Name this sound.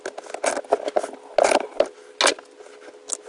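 power tool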